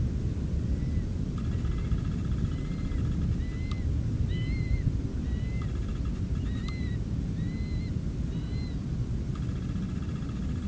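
Open-air ambience with a steady low wind rumble on the microphone, and a bird repeating short rising-and-falling whistled notes about once a second, with a few buzzy trills between them.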